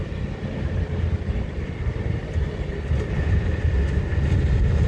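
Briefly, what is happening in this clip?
Heavy vehicle noise.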